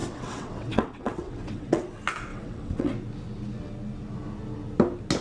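Irregular clicks and knocks of a metal food can being handled: its plastic lid coming off and a handheld can opener clamped onto the rim, with two sharp clicks about five seconds in.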